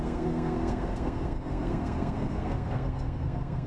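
Subaru Impreza rally car's flat-four engine running hard, heard from inside the cabin over road and tyre noise; the engine note shifts lower about three seconds in.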